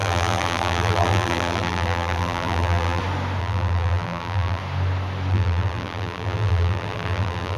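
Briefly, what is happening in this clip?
Wind buffeting the camera microphone: a low rumble that swells and drops in irregular gusts over a steady hiss.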